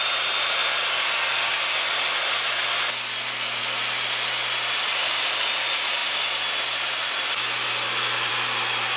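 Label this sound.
woodworking machine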